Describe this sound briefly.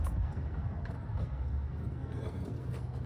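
Handling sounds of a plastic splash guard being pressed against a wheel-well liner: a few faint light taps and rubs over a steady low rumble.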